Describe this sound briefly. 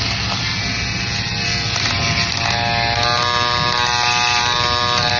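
AVA EP8 wireless rotary tattoo pen running: a steady electric motor buzz.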